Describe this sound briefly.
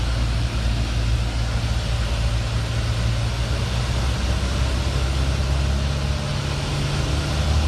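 Single-engine Cessna's piston engine and propeller running steadily in flight, heard as a loud drone inside the cabin.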